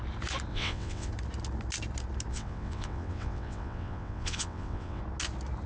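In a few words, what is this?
twigs snapping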